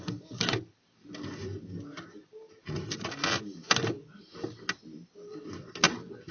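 Hard plastic toys being handled and knocked against a plastic surface: an irregular run of clicks, taps and scrapes.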